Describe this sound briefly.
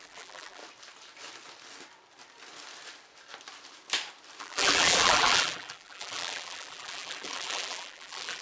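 Thin plastic wrapping film crinkling and rustling in irregular bursts as it is pulled and peeled off a large paper pad by hand.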